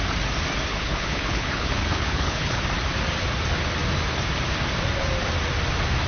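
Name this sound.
thunderstorm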